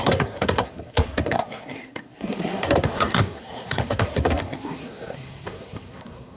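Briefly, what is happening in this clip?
A skateboard rolling on concrete and riding a small ramp, with repeated clacks and knocks of the board and wheels hitting the ramp and the ground, and voices now and then in between.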